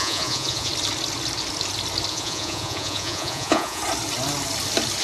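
Garlic and chopped onion sizzling in hot oil in a frying pan, a steady crackling hiss. A spatula knocks against the pan about three and a half seconds in and again a second later.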